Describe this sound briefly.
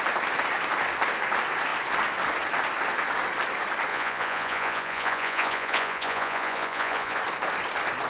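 Audience applauding steadily, many people clapping at once in a large hall.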